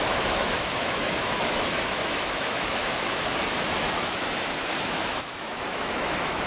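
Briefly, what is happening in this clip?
Ocean surf breaking and washing up the shore close by: a steady, dense rush of noise.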